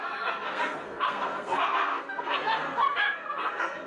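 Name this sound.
puppies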